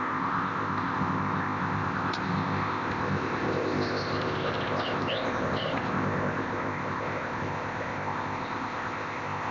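Steady distant road-traffic hum, with faint high bird chirps a little before halfway and a single sharp click about two seconds in.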